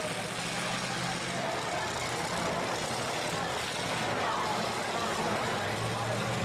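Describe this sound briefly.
Engines of several demolition derby cars running around the arena, their low note rising and falling, over a steady noise of crowd chatter.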